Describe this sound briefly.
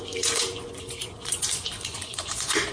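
Fingers picking at and peeling the plastic wrapping of a small food cup: faint crinkling and rustling with a few sharp clicks.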